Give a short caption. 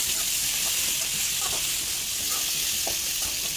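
Chopped shallots, onions, tomato and green chillies sizzling steadily in hot coconut oil in an aluminium wok. A metal slotted spoon scrapes and clicks against the pan now and then as they are stirred.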